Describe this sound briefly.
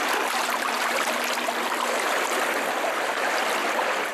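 Aquarium water bubbling from air stones.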